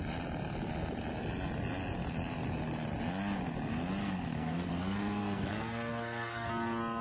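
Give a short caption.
DLE 55 single-cylinder two-stroke gasoline engine of a 3D aerobatic RC biplane, swinging a propeller in flight. It runs loud.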